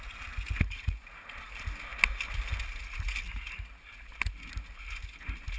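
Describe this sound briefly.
Downhill mountain bike rattling over a rough rocky trail and a wooden ladder bridge, with wind rumbling on the helmet-mounted microphone.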